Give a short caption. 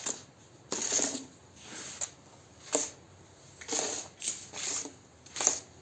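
Long-handled squeegee scraping over a soaked, foamy rug, pushing soapy water out of the pile.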